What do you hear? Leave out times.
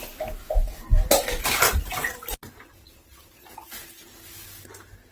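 A beagle puppy's paws scrabbling and scuffing in a bathtub.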